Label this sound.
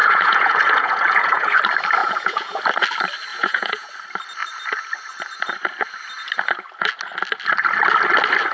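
scuba bubbles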